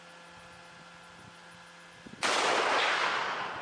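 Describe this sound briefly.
A single shot from a .50 caliber sniper rifle.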